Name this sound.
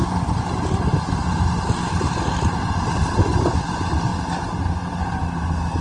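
combine harvester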